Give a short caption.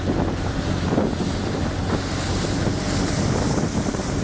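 Mariner outboard motor running steadily at speed, a constant engine drone, with water splashing against the hull as the boat cuts through choppy waves and wind buffeting the microphone.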